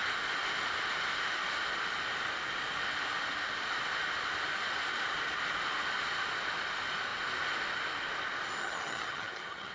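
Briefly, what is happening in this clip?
Yamaha Axis 90 two-stroke scooter riding along at a steady speed, its engine, road and wind noise heard from the rider's camera.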